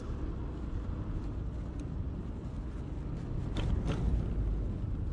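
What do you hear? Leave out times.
Steady wind buffeting an action camera's microphone, with road noise from a moving electric bike.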